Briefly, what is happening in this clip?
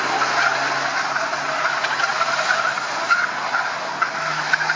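Cars being driven hard on a race circuit, engines running at high revs, with tyres squealing through the corner.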